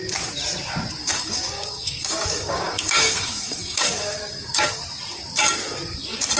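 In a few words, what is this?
hoe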